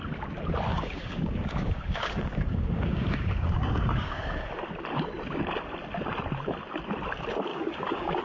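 Seawater sloshing and splashing around a wading angler, with wind rumbling on the microphone; a hooked sea bass thrashes at the surface as it is drawn toward the landing net. The wind rumble is heaviest in the first half and eases later.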